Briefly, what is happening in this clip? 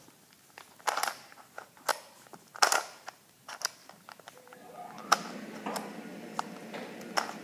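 Plastic twisty puzzle cube being turned quickly to scramble it: irregular sharp clicks and clacks as its layers snap into place.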